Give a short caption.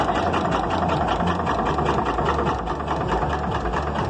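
1935 Svoboda Diesel Kar 10 tractor's diesel engine idling with a steady, rapid, regular beat.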